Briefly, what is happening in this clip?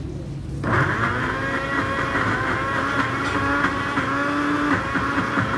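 Countertop electric blender running, chopping green chillies and garlic in olive oil.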